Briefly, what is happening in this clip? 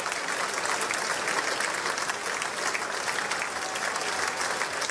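Large audience clapping steadily in a sustained ovation, a dense unbroken wash of applause.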